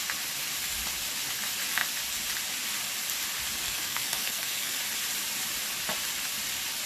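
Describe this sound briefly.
Chicken pieces and onion sautéing in oil in a pan, a steady sizzle with scattered clicks of a utensil stirring against the pan.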